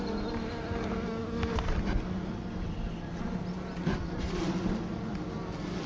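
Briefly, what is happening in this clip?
A dense cluster of honey bees humming steadily inside a wooden hive, the buzz a layered drone whose pitch wavers slightly.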